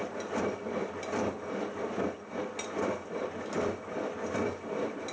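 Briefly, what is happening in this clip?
Bosch Logixx WAS32461 washing machine drum turning during the first rinse, the wet shirts and rinse water tumbling with repeated irregular thuds.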